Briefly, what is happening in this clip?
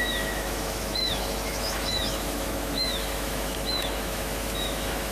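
A bird calling over a faint steady hum.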